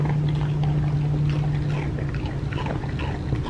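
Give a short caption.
Corgi chewing a small, dry dog biscuit: a run of faint, irregular crunches and mouth clicks.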